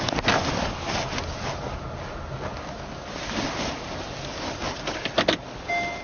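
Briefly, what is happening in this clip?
Inside a 2016 Honda Vezel RS as it parks. Engine and road rumble fade as the car slows.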